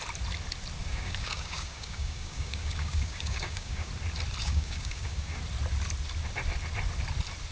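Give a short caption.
Sea kayak being paddled.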